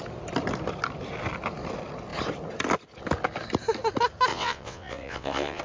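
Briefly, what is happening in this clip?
Skateboards rolling on concrete, with the sharp clacks of boards being popped and landed during flat-ground tricks.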